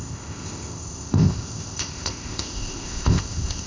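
Plastic tub being handled and its snap-on lid pressed on: a dull knock about a third of the way in, a sharp click about halfway and another dull knock near the end. Under it runs a steady high-pitched chirr of crickets.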